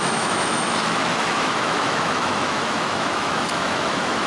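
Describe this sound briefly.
Steady road traffic noise.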